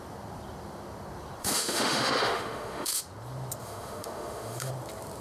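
A 12-gauge shotgun fires a single slug about one and a half seconds in; the report echoes for about a second. A second, shorter sharp crack follows about a second and a half later, then a few faint clicks.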